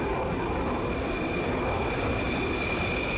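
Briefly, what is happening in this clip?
Lockheed Martin F-35A's single Pratt & Whitney F135 turbofan at takeoff power: a loud, continuous jet roar with a high steady whine as the jet lifts off and climbs away.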